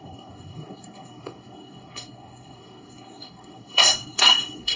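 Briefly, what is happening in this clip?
Eating sounds as roast duck is eaten by hand close to the microphone: scattered small clicks of chewing and handling.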